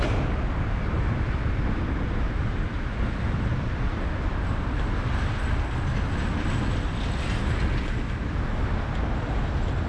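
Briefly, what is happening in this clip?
Steady city traffic and road rumble heard from a car driving through Manhattan streets.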